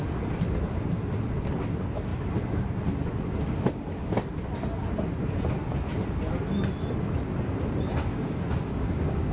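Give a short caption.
Passenger train running at speed, heard from an open coach door: a steady loud rumble of wheels on rails, with scattered sharp clicks as the wheels pass over rail joints.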